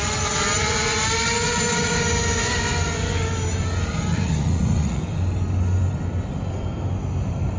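Quadcopter drone's electric motors and propellers whining as it comes in low and lands. The whine fades out about halfway through as the motors spin down, leaving a low rumble.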